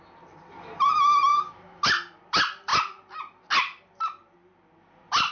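Chihuahua whining briefly about a second in, then barking in short, high yips, seven of them, the last standing alone near the end.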